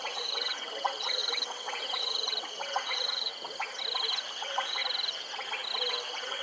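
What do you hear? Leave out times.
Frogs calling in a chorus from the wetland.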